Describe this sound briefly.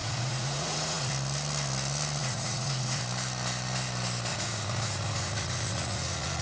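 Modified vintage pulling tractor's diesel engine at full throttle hauling the pulling sled.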